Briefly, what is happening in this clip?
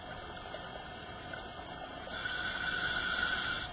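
Scuba diver breathing in through a regulator.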